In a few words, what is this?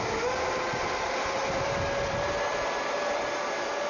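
electric ducted fan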